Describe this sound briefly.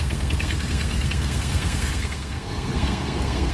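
Heavy truck diesel engines.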